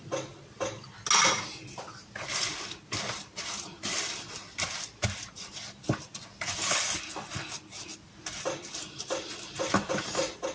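Silicone spatula stirring and scraping thick oatmeal cookie dough in a plastic mixing bowl: faint scrapes and soft clicks, with one sharp knock about one and a half seconds in.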